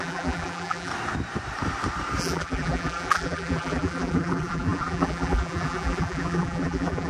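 FAET Clima II desk fan running, its airflow buffeting the microphone as a steady, fluttering wind rumble. A few light clicks in the first half.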